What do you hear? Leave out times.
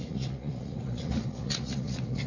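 Glossy trading cards sliding against one another as a stack is flipped through by hand: quiet rustling with a few light ticks.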